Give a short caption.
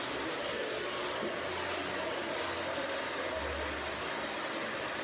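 Canister vacuum cleaner running steadily, its motor and suction making an even whooshing hum while the hose and wand are worked over the floor.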